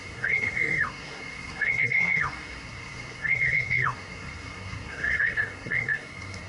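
A person whistling a series of short notes, each rising quickly to a held pitch and then sliding down at the end, about one every second and a half, the last two shorter and clipped.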